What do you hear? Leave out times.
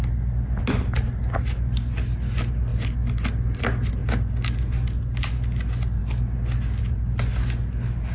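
Scattered small clicks and scrapes of a precision screwdriver working the bottom-case screws of a laptop and of hands handling the case, a few louder knocks among them, over a steady low hum.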